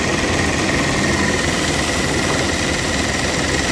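Automatic industrial sewing machine running: a steady mechanical hum with a thin, high whine over it.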